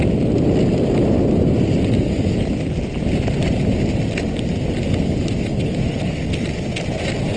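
Wind buffeting the microphone of a camera carried by a skier moving at speed: a steady low rush, with a fainter hiss of skis sliding on packed snow and scattered light ticks above it.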